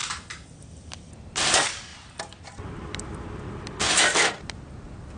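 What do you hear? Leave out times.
Crosman 362 .22 multi-pump air rifle fired again and again, its pellets smacking into metal knockdown targets and cans.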